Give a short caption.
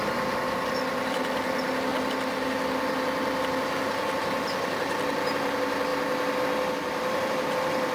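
Scania CN113CLL city bus's diesel engine and drivetrain running under way, heard from inside the passenger cabin as a steady whine made of several tones.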